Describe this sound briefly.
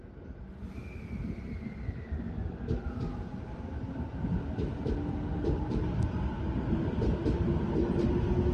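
JR East 255 series electric train pulling away and accelerating: the motor whine rises in pitch in several upward glides as it gathers speed.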